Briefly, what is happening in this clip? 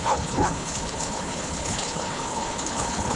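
Steady background hiss and low rumble picked up by a police body-camera microphone.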